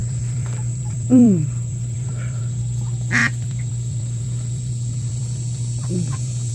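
Female mallard ducks feeding on scattered seed. A hen gives one loud quack, falling in pitch, about a second in, then a short sharp call about three seconds in and a faint one near the end, over a steady low hum.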